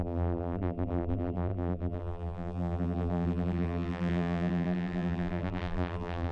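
Outboard motor running at speed on a small river boat under way, with wind buffeting the microphone. In the middle the engine's steady tone comes through more clearly.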